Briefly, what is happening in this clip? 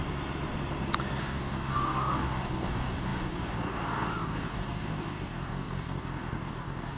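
Motorcycle engine running under way.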